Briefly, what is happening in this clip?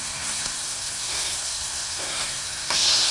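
80/20 ground beef sizzling on a hot cast-iron griddle as the patty is smashed flat with a steel spatula. Occasional scrapes and clacks of the spatula against the griddle.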